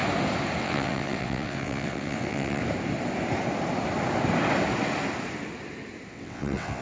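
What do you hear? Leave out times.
Ocean surf: small waves breaking and washing up a sandy beach.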